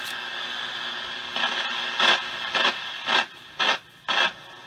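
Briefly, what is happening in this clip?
Hallicrafters S-120 shortwave receiver's speaker putting out static while being tuned across the band.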